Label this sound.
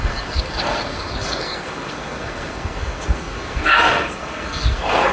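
breath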